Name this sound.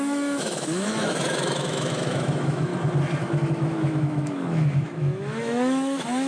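snowmobile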